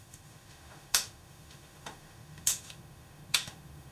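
Plastic screen bezel of an Acer Aspire One netbook being pried off by hand, its clips snapping loose with sharp clicks: three loud ones and a fainter one, spread across a few seconds.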